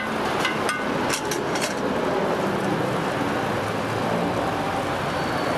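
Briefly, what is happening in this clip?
Metal spatula tapping and clinking against a flat steel roti griddle in irregular clusters of sharp knocks, over steady street traffic.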